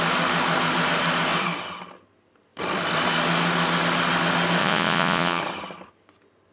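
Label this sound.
food chopper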